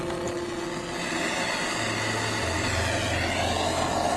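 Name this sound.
torch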